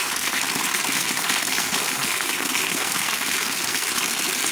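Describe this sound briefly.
Steady gushing of a stream of water pouring into a full plastic bucket.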